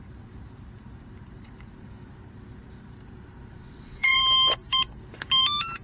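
Power-up beeps from the RC car's HobbyKing brushless ESC, sounded through its brushless motor once the battery is connected: a held beep about three and a half seconds in, a short beep, then a quick run of rising tones as the ESC arms. A steady low rumble sits underneath.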